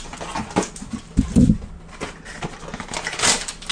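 Trading cards being handled and set down on a padded table mat, with soft clicks and rustles and a dull thump about one and a half seconds in; a brighter rustle of cardboard and cards comes a little before the end.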